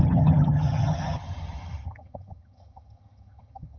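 Scuba diver's exhaled bubbles from the regulator rushing past the underwater camera for about a second and a half, then the underwater sound drops to a much quieter level with faint scattered ticks.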